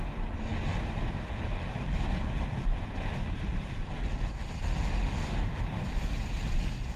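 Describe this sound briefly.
Wind buffeting an action camera's microphone: a steady low rumble with uneven gusts.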